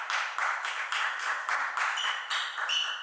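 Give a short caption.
Celluloid/plastic table tennis ball being struck by rubber-covered bats and bouncing on the table in a doubles rally, a quick series of sharp clicks.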